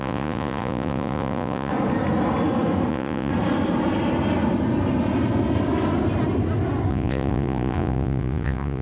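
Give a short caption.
An aircraft flying over.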